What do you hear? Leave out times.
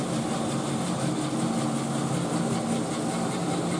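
Grizzly G0513X2 band saw running and cutting through a thick block of wood, a steady loud whir.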